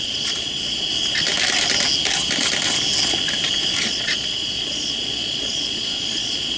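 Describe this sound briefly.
Night insects calling in a steady, high-pitched chorus at two constant pitches, with scattered short crackles and clicks a few times.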